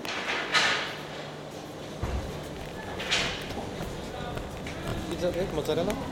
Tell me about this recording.
Zoom H-6 XY-mic on top of the groceries